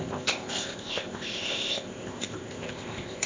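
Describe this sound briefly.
Eating sounds of rice with mushroom-and-pea gravy eaten by hand: wet chewing and mouth smacks, with fingers mixing and scraping food on a steel plate, in scattered short clicks and squelches over a steady low hum.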